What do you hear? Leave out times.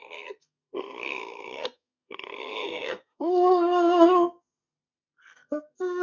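Unaccompanied male vocal improvisation using extended voice sounds.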